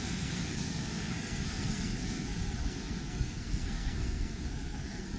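Steady outdoor noise of wind buffeting the microphone over the wash of surf breaking below the pier.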